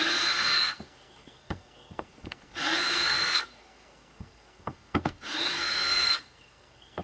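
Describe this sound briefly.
Ryobi cordless drill backing screws out of a camper's window frame.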